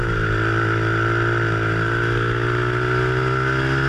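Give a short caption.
Small single-cylinder engine of a vintage 200cc-class three-wheeler ATC at racing speed, heard close up from the machine: the revs climb steadily down each straight.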